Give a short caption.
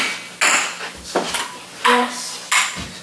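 A table tennis rally.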